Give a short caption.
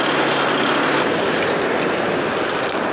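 Coal forge fire under forced air from a hand-crank blower.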